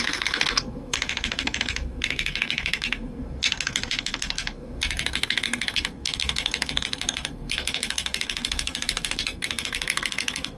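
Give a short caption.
Typing on a Metakey TENET70 mechanical keyboard with a polycarbonate plate, lubed Alpaca v2 linear switches and GMK doubleshot ABS keycaps.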